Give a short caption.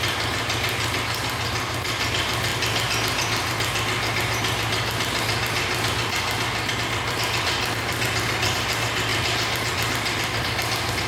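Speed bag punched at a very fast, continuous pace, the bag drumming against the rebound board in a dense rapid rattle.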